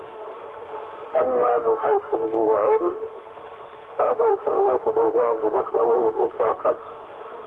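A man speaking in Arabic in short phrases with pauses between them. The recording is narrow and muffled, like an old tape or radio recording.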